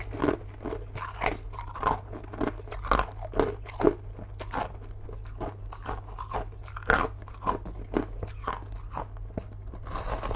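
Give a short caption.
A person biting into and chewing a clump of crushed ice: an irregular run of sharp crunches and cracks.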